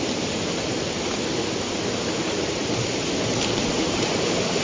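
Waterfall: a steady rush of falling water, an even hiss without pauses.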